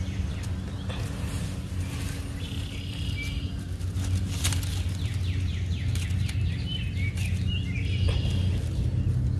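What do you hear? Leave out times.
Outdoor ambience: birds chirping intermittently.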